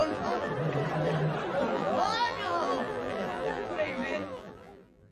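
Speech: a man talking in a put-on weird voice over crowd chatter, fading almost to silence near the end.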